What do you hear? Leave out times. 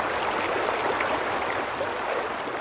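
Even rushing noise like flowing water, in three long stretches that swell up and fade away, split by two short silences.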